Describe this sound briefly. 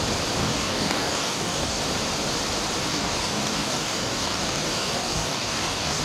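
Heavy rain mixed with ice falling in a steady hiss, with a few sharp ticks here and there.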